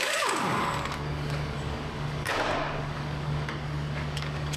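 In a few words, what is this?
power tool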